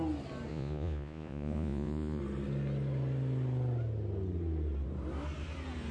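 Cars driving slowly past one after another: a Nissan GT-R, a Volvo S60 and a BMW 6 Series. One engine note holds steady and loud through the middle, then drops in pitch as the car goes by, and the next car's engine comes up near the end.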